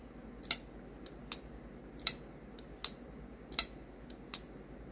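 Trivisa DOR-04BR button lock flipper knife on a ball-bearing pivot being flipped open and closed again and again: a sharp click about every three-quarters of a second as the blade snaps into lockup or shuts. The action has a nice detent and a very unique acoustic for a button lock.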